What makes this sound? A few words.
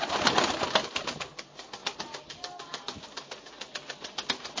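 pigeon wings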